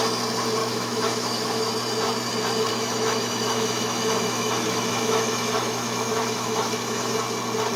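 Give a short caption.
Vertical bandsaw running steadily, its blade cutting a curve through HDPE plastic sheet.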